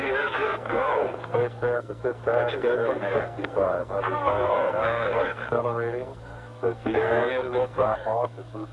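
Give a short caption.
Radio voice transmissions from the launch communications loop, thin and cut off above the mid-range, over a steady low hum.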